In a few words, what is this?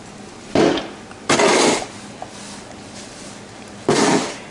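snow shovel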